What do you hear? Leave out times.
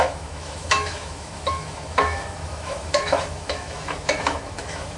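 A spoon stirring vegetables and spices frying in a pan.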